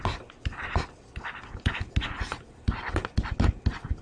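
Pen-style stylus writing on a screen: a run of irregular sharp taps with short scratchy strokes between them as words are handwritten.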